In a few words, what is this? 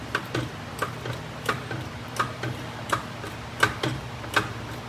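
floor jack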